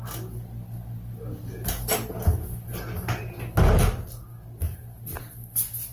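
Wooden interior door being opened and shut, with small latch and handle clicks and taps and one loud thump about three and a half seconds in. A steady low hum runs underneath.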